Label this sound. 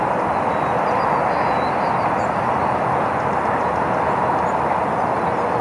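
ambient noise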